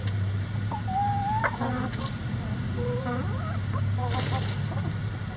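Several chickens clucking, with a few drawn-out calls among the short ones and a sharp tap about one and a half seconds in. A steady low hum runs underneath.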